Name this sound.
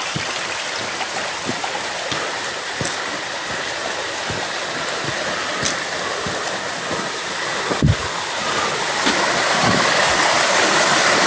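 stream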